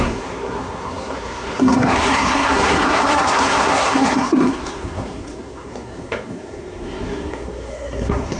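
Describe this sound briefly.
Jacuzzi Perfecta toilet flushing.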